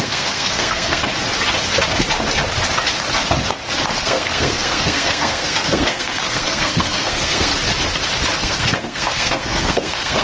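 Hailstorm with heavy rain: a dense, steady rush of rain with large hailstones striking the ground and cars in many sharp, irregular impacts throughout.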